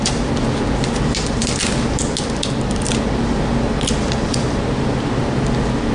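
Protective tape being peeled off a laptop motherboard: a scatter of sharp crackles and clicks, thickest over the first three seconds and thinning out after, over a faint steady hum.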